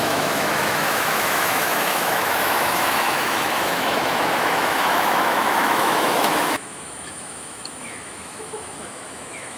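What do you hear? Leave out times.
Outdoor street ambience.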